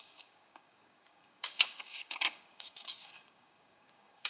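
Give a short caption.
Paper pages of a small bound pocket diary being turned by hand, crackling and rustling in three bursts.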